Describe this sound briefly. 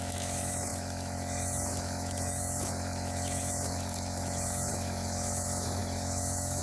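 Backpack brush cutter engine running steadily while its cutting head sweeps through tall grass, with a faint swish that comes and goes with each swing.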